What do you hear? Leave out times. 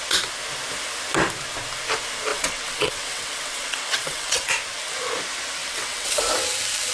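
Minced meat and vegetables in a pot being stirred with a wooden spatula, with scattered clicks and scrapes.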